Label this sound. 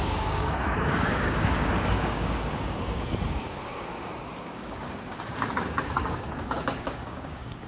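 road traffic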